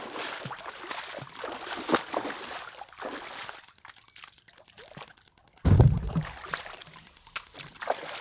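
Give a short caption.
Water splashing and sloshing as a person wades through shallow river water, towing a canoe by its bow line, in quick irregular strokes.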